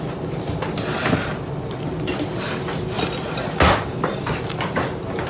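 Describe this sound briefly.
A spatula stirring and scraping thick cake batter around a mixing bowl in repeated soft strokes.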